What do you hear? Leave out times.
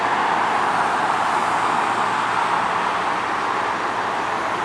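Steady jet engine noise across an airport.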